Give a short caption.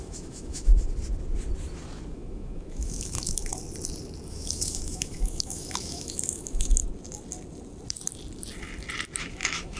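A knit-gloved hand scratching and rubbing rough, scaly tree bark close to the microphone.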